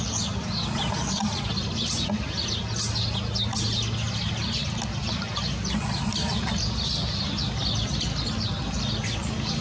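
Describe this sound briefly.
Many songbirds chirping, with short high calls overlapping densely throughout, over a steady low hum. A few sharp clicks stand out.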